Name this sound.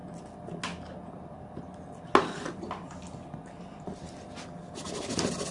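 scraping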